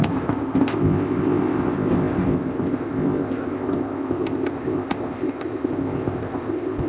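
A steady low rumbling noise throughout, with a few light clicks as plastic building bricks are handled and set down on a glass tabletop.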